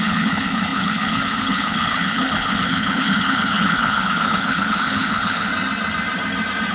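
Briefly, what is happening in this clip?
N-gauge model locomotives running on the layout: the small electric motors give a steady, slightly wavering whine over the rolling of wheels on track.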